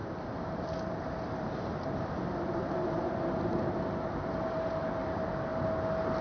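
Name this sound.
engine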